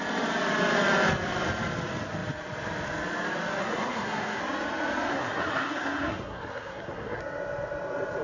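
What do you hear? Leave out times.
Turbine engine and rotors of a radio-controlled scale CH-53A helicopter in flight, a steady whine with several pitches.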